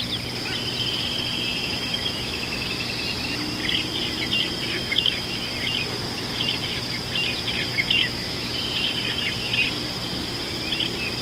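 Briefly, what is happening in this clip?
Savanna riverside ambience: a steady high insect drone.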